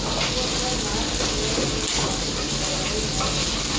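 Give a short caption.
Liver and onions frying in a pan with a steady sizzle.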